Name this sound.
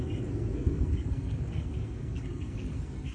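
birds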